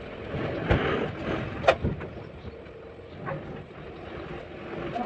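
A few sharp clicks and knocks of hard plastic and metal parts of a truck air-dryer distribution unit being handled, the loudest about two seconds in, over a steady low background hum.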